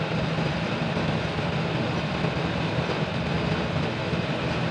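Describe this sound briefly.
Compressed-air paint spray gun hissing steadily as it sprays paint onto a car body, over the steady hum of an air compressor running.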